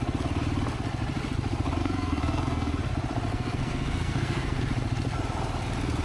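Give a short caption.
Motorcycle engine running steadily under the rider on a rocky trail, with occasional clicks and rattles as the bike rolls over stones.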